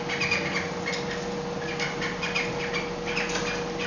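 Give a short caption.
Cockatiels mating, with rapid, repeated chirping and twittering and some wing flapping, over a steady hum.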